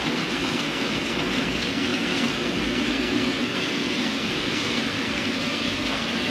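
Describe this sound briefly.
Model railway diesel locomotive running along the track.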